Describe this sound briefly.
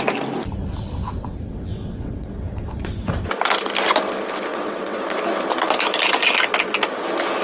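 Cardboard box being opened and handled.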